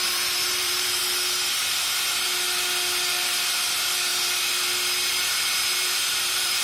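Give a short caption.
DCA electric wood router running at full speed while its bit cuts freehand into a wooden board: a steady motor whine over the rasp of the cut.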